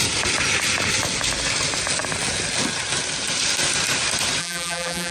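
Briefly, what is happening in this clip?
Model train running on the track: a faint hiss.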